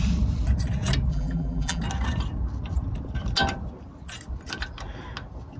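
Light metallic clicks and taps of a steel brake pad retaining clip and slide pin being fitted to a front brake caliper, with one sharper click about three and a half seconds in.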